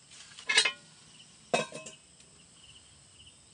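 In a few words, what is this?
fire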